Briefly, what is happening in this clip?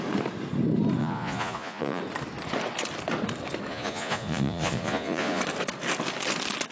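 Neighborhood fireworks and firecrackers going off: scattered sharp bangs and pops.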